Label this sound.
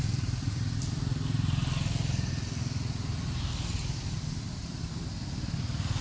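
engine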